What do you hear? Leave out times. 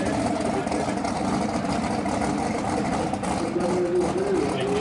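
Fox-body Ford Mustang drag car's engine idling steadily.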